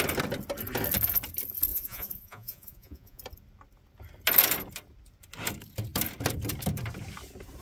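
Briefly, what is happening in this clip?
Irregular clicks and knocks of a just-caught fish being handled and unhooked in a small boat.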